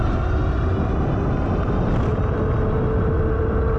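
Vitilan U7 e-bike's 750 W electric motor whining under acceleration, its pitch rising over the first two seconds or so and then holding steady, over a loud low rumble of wind on the microphone.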